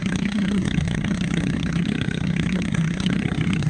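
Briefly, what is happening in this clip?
Stock garden tractor's small engine running steadily at an unchanging pitch while pulling a weighted sled down the track, with scattered light knocks.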